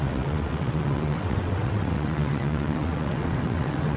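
Steady low rumble of outdoor background noise, with a faint, high, steady insect drone above it.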